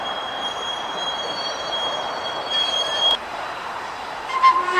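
A high, thin single-note whistle held for about three seconds and cut off sharply, then about a second later a lower-pitched steam locomotive whistle sounds for about a second and a half. This is a guard's whistle followed by the engine whistling in reply, the usual signal before a train departs.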